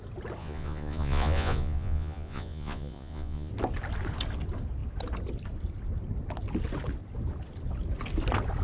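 Wind buffeting the microphone and water slapping against the hull of a small fishing boat drifting in the wind, a steady low rumble with scattered light knocks and taps.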